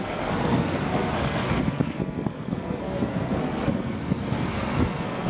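Rough sea in a storm: waves crashing against a harbour sea wall over churning surf, with wind rumbling on the microphone. The hiss of spray is strongest in the first two seconds and thins about two seconds in.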